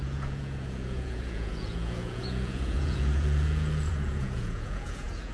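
A motor vehicle's engine running at low revs as it passes close by, growing louder to a peak about three seconds in, then fading.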